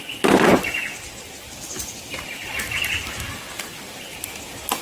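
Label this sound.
bird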